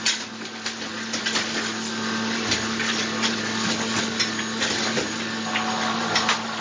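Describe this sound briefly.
Yanmar mini excavator's engine running steadily while its arm tears down a wall, with broken concrete and panels knocking and clattering down irregularly.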